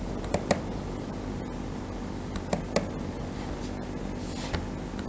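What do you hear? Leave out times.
A few computer mouse clicks, some in quick pairs, over near-silent room tone with a faint low hum.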